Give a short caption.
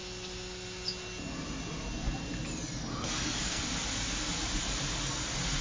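Hermle C400 five-axis CNC machining centre milling 6082 aluminium dry with carbide end mills.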